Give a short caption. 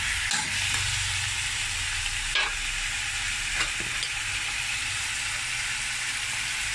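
Onions, tomatoes and garlic sizzling in oil in a metal wok while a spatula stirs and scrapes them.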